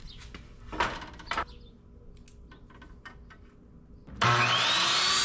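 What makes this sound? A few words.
miter saw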